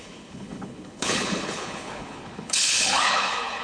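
Badminton racket strings striking a shuttlecock: two sharp smacks about a second and a half apart, the second the louder, each ringing on in the hall's echo.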